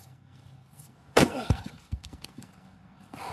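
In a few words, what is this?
splitting maul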